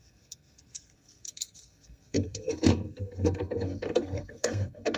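Small 3D-printed plastic mechanism clicking and rattling: a few scattered clicks at first, then from about two seconds in a dense, continuous rattle of clicks over a steady hum.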